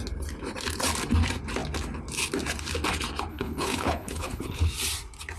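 A pen point scraping and jabbing at the packing tape and cardboard of a shipping box: a fast, irregular run of scratches, taps and crinkles, with two short hissing scrapes midway and near the end.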